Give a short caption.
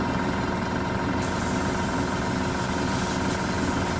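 Airbrush compressor running steadily, a constant motor hum with hiss from the airbrush as paint is sprayed.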